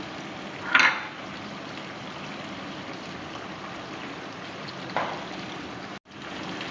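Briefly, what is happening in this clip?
Chicken pieces sizzling in hot oil in a pan: a steady frying hiss.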